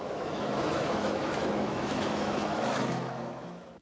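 City street traffic noise, a steady wash of passing vehicles, that fades out near the end.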